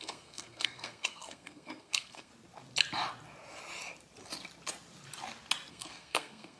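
Close-miked chewing of spicy chicken gizzards: a fast, irregular string of faint crunchy clicks.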